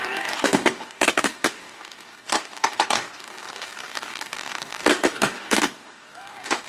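Aerial firework shells bursting in four quick volleys of sharp bangs, with short gaps between them.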